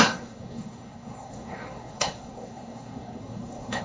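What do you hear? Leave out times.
A few sharp clicks and knocks from hands handling wires and plastic wire nuts in a metal electrical junction box.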